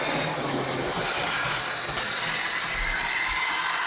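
Model train locomotive running along the track: a steady electric-motor whine with the rumble of its wheels on the rails, and a single click about one and a half seconds in.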